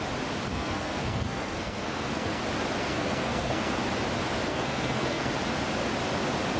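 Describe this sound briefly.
Wind on the microphone: a steady rushing noise with a gusting rumble underneath.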